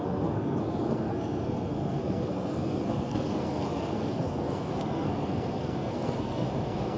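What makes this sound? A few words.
electric train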